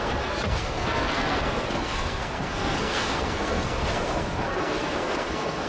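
Wind buffeting the microphone over water rushing past the hull of a J80 sailboat under way, with one loud thump just under half a second in.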